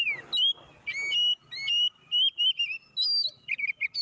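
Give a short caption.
Oriental magpie-robin (kacer) singing loud runs of quick, varied whistled notes that swoop up and down, in bouts broken by brief pauses.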